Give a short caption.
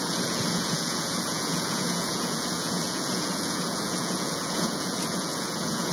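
Steady rain, an even hiss of falling water with no single drops, thunder or other events standing out.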